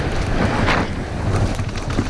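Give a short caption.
Mountain bike descending a dirt trail at speed: wind buffeting the microphone in a heavy steady rumble, with tyres rolling over dirt and many short rattling clicks from the bike over rough ground.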